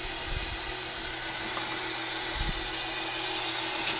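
Steady low hum and hiss with a faint held tone, broken by two soft low bumps about half a second and two and a half seconds in as the wires are handled.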